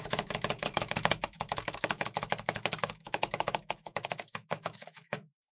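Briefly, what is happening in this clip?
Metal spatulas chopping and tapping rapidly on a rolled-ice-cream cold plate, in quick runs of sharp strikes, breaking up Takis tortilla chips into the ice cream base.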